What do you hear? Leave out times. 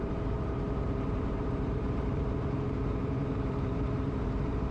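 Light training helicopter's engine and rotor running steadily during the departure climb, heard inside the cabin as a constant hum with several steady tones.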